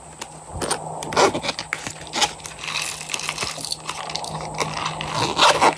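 Hands handling a bear-shaped silicone pop-it toy: irregular crackly rasps and clicks, loudest about a second in and again near the end.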